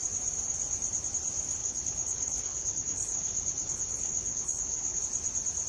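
Cricket trilling steadily: one continuous high-pitched, rapidly pulsing note.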